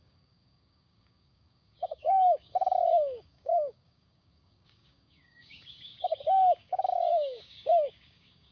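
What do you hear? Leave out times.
Spotted dove cooing.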